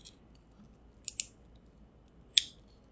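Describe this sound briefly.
Snow crab shell cracking and snapping as meat is picked out by hand, close to the microphone.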